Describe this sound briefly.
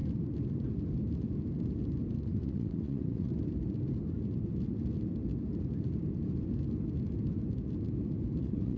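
Cabin noise of a Boeing 737 jet airliner rolling along the runway: a steady low rumble of the engines and the wheels.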